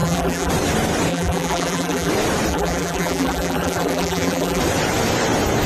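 Cyclone Dana's storm-force winds with driving rain: a steady, loud rush of wind noise, with gusts buffeting the microphone.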